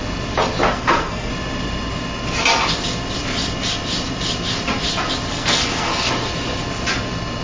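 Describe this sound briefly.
Light rubbing and tapping as dough is rolled and set down on a metal baking tray, over a steady shop hum.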